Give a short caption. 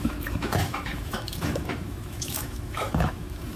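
Crispy fried chicken being torn apart by hand and eaten: faint crackles of the crust and chewing. A few short sharp clicks stand out.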